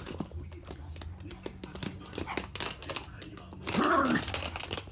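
Toy poodle's claws clicking and scrabbling fast on a hard laminate floor as it paws under a sofa after a stuffed toy, with a short louder voice sound about four seconds in.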